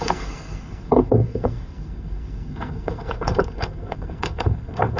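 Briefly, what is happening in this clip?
Top cover of a Digimess UZ2400 frequency counter's plastic case being worked loose and lifted off by hand: a run of irregular plastic clicks and knocks, a few of them louder.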